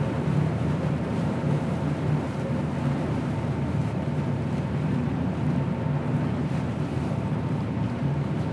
isola giudecca, Venezia VE, Italien - Venice - Vaporetto 4.1
On a Vaporetto taxi boat in the late afternoon on a sunny July evening. The sound of the motor, passengers and water in a refreshing wind.
international ambiences
soundscapes and art spaces
Veneto, Italia, 13 July 2022, 18:30